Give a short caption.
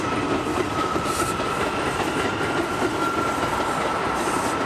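New York City Subway R179 train running along a curved elevated viaduct. Its wheels squeal in one long, nearly steady high tone over a continuous rumble of wheels on rail, with scattered sharp clicks.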